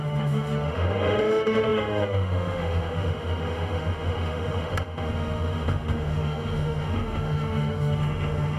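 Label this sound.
motorboat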